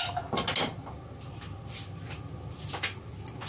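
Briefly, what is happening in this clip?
Kitchen tableware clinking and knocking.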